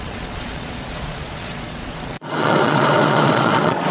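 A low, steady hum; then, after a sudden cut about two and a half seconds in, the steady hiss of an oxy-fuel powder spray-welding torch metallizing an electric motor shaft turning in a lathe, over a low machine hum, with a brief click near the end.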